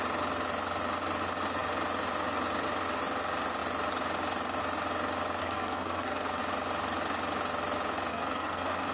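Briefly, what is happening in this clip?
Super 8 film projector running: a steady motor whir with the fast, even clatter of the film advance.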